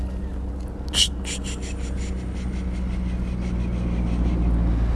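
Steady low engine drone with a low rumble under it, growing slowly louder. About half a second in, a sharp click is followed by a quick run of fading ticks.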